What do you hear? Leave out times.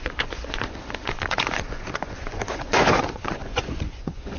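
Footsteps swishing through dry grass and a plastic feed bag rustling as a person walks up and past, in several uneven bursts.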